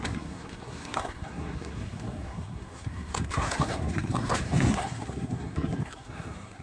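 Wind rumbling on the microphone, with several short splashes and sloshes of water.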